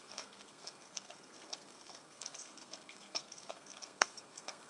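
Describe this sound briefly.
Rottweiler chewing on a frozen raw whole turkey: irregular wet crunching and cracking of meat and bone, with a few louder cracks.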